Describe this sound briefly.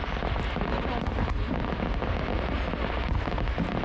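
Aerial fireworks display: gold crackling shells bursting overhead, making a dense, steady crackle with many sharp pops.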